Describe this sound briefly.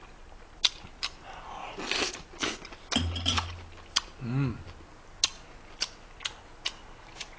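Close-miked eating sounds.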